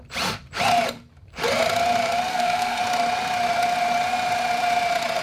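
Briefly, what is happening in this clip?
Bandsaw cutting through a thick timber, a steady machine sound whose tone shifts as the wood is fed into the blade.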